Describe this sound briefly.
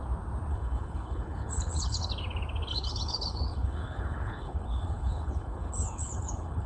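Small birds chirping and singing in short, scattered phrases over a steady low rumble.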